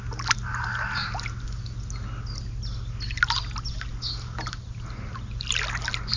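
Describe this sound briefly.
Oars of an inflatable rowing boat working the water: blades dipping and pulling, with water trickling and dripping off them and scattered small clicks.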